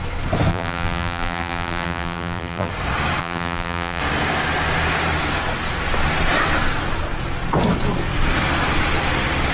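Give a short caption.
Jeep Gladiator's engine running low and steady as it crawls over boulders, with several sharp knocks as the tires and underbody strike rock.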